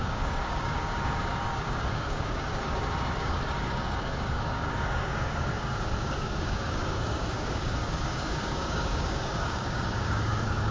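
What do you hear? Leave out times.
Steady low rumble of outdoor background noise, with a few faint, brief high chirps scattered through it.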